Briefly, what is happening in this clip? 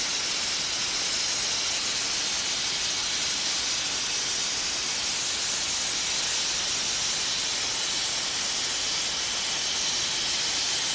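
CNC plasma torch, fed by a 300 A plasma source, cutting through steel plate: a loud, steady hiss that does not change or break.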